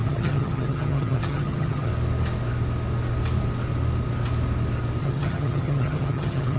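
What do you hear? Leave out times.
8mm film projector running: a steady mechanical hum with fast ticking and scattered clicks.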